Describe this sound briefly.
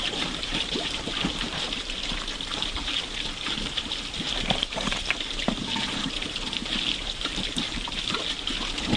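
Shallow creek water trickling and rushing steadily, with a few scattered knocks as concrete blocks are set in place.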